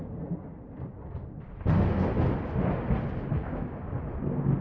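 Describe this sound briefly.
Thunder: a low rolling rumble.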